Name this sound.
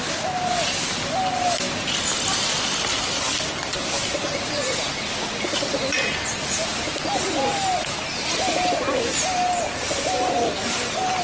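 bird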